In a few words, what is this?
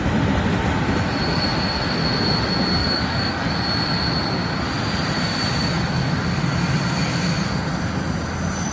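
freight train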